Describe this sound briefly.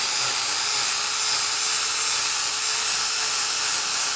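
Electric angle grinder with a sanding disc running steadily with a high whine, grinding out osmosis blisters in a fibreglass sailboat hull back to solid glass.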